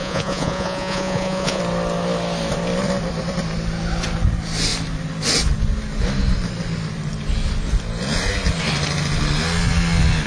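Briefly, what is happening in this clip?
Two-stroke Malaguti Fifty moped with a 70cc Polini cylinder kit being ridden, its engine revving up and down over and over so the pitch keeps rising and falling.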